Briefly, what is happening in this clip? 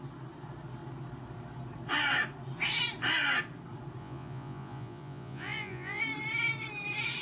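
Crow cawing, played back from a video on a computer: three harsh caws in quick succession, a longer wavering call.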